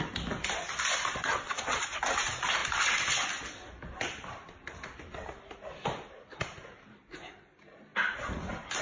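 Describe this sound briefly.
A Chow Chow dog playing rough at close range: its vocal noises over steady scuffling and movement.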